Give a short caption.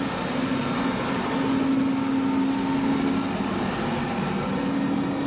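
Erfurter Bahn RegioShuttle (Stadler RS1) diesel railcar running past close by, its engine sound steady and loud.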